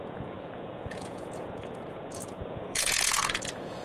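Strat-O-Matic game dice rolled into a dice tray: a few faint clicks as they are handled, then a short clatter about three seconds in lasting about half a second.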